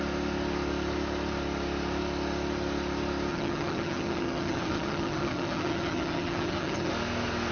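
Sportsman 1000 inverter generator running steadily with no load. About six and a half seconds in, the steady hum shifts to a lower pitch as the window air conditioner's fan is switched on.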